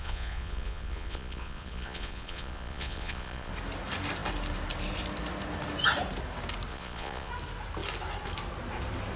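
Two Dogo Argentinos play-fighting, with growling and the scuffle of their paws on concrete.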